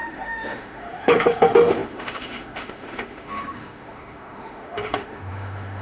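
Chickens clucking and a rooster crowing, in short calls with the loudest burst about a second in.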